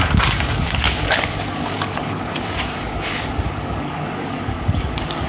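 Paper notebook pages being turned and rustled, as short crackles in the first second or so and again around the middle, over a steady low hum, with a single sharp click near the end.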